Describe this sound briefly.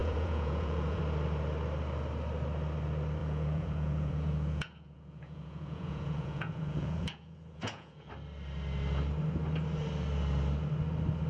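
Diesel engine of a 2000 Cat 315 BL hydraulic excavator idling steadily, a deep even hum.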